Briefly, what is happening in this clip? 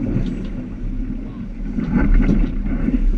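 Wind buffeting the microphone and water rushing along the hull of a J/105 keelboat under sail, a steady rumbling wash that swells louder in gusts.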